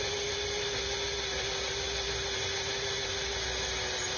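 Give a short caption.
Cordless drill boring through steel with a twist bit. It gives a couple of short trigger pulses.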